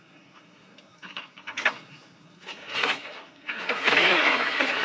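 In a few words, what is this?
plywood scraping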